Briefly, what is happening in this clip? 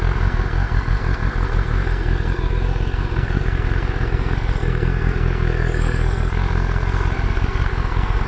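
BMW S1000RR inline-four engine running steadily at low speed.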